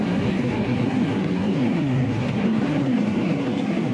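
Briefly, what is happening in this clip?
Steady drone of a 543 hp John Deere S790 combine running while harvesting corn, heard from inside its cab: a constant machine hum with one strong steady tone over a rumble.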